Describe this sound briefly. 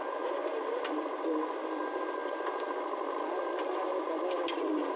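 JCB backhoe loader's diesel engine running with a steady mechanical rattle as it digs and lifts soil.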